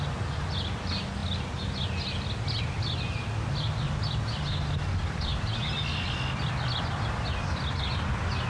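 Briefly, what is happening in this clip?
Birds chirping and singing without pause, many short high notes in quick succession, over a steady low rumble.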